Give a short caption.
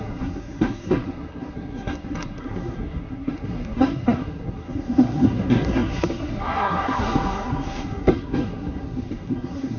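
205 series electric train running, heard from the driver's cab: a steady rumble with wheels clicking over rail joints.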